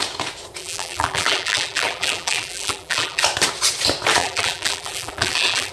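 A deck of oracle cards shuffled by hand: an uneven run of quick card clicks and slaps, the loudest one a little before the end.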